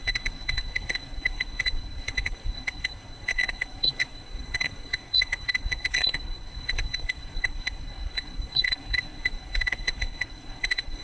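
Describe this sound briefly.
A PC's internal speaker beeping irregularly, many short beeps of one pitch, each marking a magnitude 6.0–6.9 earthquake being plotted, with a few higher-pitched beeps marking magnitude 7.0–8.4 quakes. A computer fan's low rumble and hum runs underneath.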